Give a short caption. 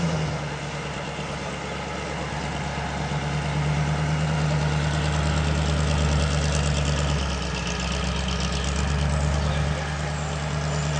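4x4 engine running steadily at low revs as a Jeep CJ crawls over steep, rough ground.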